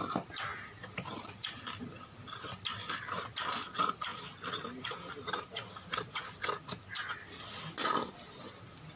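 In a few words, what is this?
scissors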